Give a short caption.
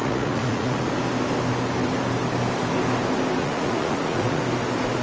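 Loud, steady machinery noise in a dyno cell: an even rush of air over a low, constant hum.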